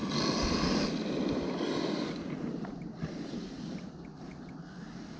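Arrma Typhon 6S RC buggy with a Hobbywing Max 8 speed controller and 2250kv brushless motor driving off over a gravel road. It is loudest at the start and fades steadily as the buggy pulls away.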